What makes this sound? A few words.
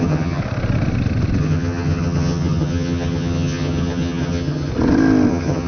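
motorcycle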